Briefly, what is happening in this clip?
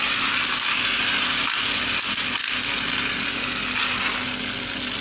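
Plastic toy dirt bikes being handled and pushed on a tabletop: scattered plastic clicks and knocks.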